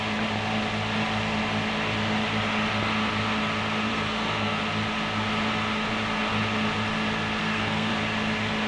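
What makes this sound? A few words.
hum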